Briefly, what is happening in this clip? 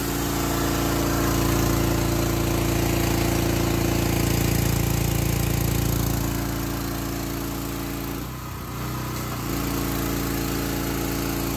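Small gasoline engine running a direct-drive pressure washer pump steadily, with spray hiss over it and two brief dips in load.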